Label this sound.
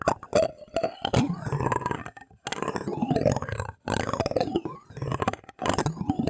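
plastic spoon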